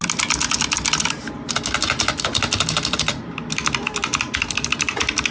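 Typing on a Razer Huntsman Mini 60% keyboard with clicky purple Razer optical switches: fast, continuous keystroke clicks in bursts, with brief pauses about one and a half and three and a half seconds in.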